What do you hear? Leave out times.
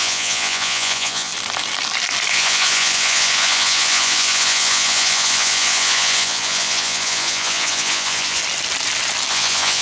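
Beef steak frying in hot fat in a small nonstick pan: a steady sizzle that swells and eases as the steak is turned and pressed with steel tongs.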